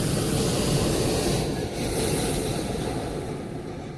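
Hot air balloon's propane burner firing: a loud, steady roar that fades away over the last second or so.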